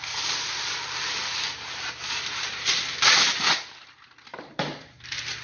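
A sheet of parchment paper rustling as it is pulled off its roll, with a louder rip about three seconds in as it is torn off. The sheet then crinkles as it is handled.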